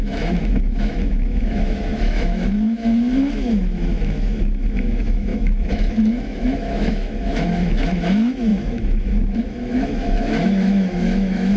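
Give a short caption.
Rally car engine revving up and down repeatedly as the car is driven hard, its pitch rising and dropping over and over. Wind buffets the outside microphone throughout.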